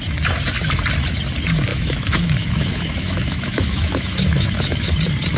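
Frogs croaking in a low, repeated chorus over a steady low rumble, with a few light clicks and knocks.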